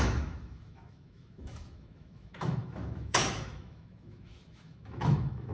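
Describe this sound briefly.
Telescopic bleacher seating being set up by hand, giving about eight loud, irregularly spaced metal clunks and thumps.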